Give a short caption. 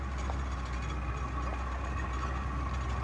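Jeep engine running steadily with a strong low drone and a thin steady whine above it, heard from inside the open-sided jeep as it drives over a rough stony mountain track.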